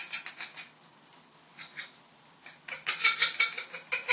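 A paring knife scraping meat down a chicken wing bone in quick, repeated strokes, making a grating scratch. The strokes stop for about two seconds after the first second and then start again.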